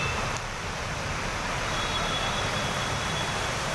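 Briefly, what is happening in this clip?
Steady roar of a heavy downpour and water running over a flooded street.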